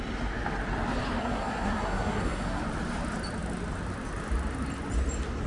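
City street ambience: a steady wash of traffic noise, with a brief low rumble about four and a half seconds in.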